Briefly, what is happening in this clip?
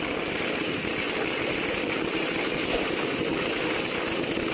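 A long string of small firecrackers going off in a rapid, unbroken rattle of bangs.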